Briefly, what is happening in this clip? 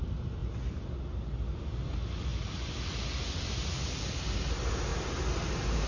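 PDQ Tandem Surfline automatic car wash heard from inside the car.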